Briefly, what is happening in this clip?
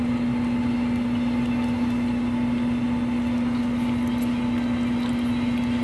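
A steady low hum holding one constant tone, with a few faint clicks over it.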